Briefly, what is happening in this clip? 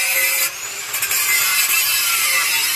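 Electric angle grinder biting into a steel square-tube frame.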